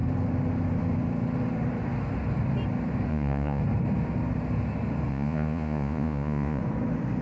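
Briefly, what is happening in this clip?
Diesel engine of a Sumitomo hydraulic excavator running steadily as it swings and digs into dirt, with a few faint knocks.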